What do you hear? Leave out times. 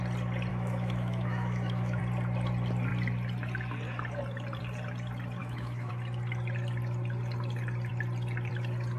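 Aquarium filter running: water trickles and drips into the tank over a steady electric hum.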